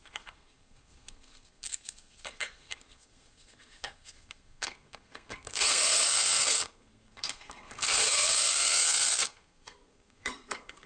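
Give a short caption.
Cordless Ryobi power driver spinning cylinder head bolts out of a small engine.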